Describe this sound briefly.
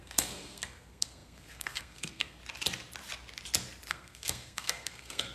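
A small deck of fortune-telling cards being shuffled by hand.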